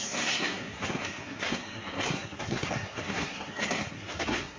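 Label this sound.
train wheels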